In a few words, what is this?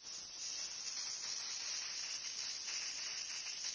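spray paint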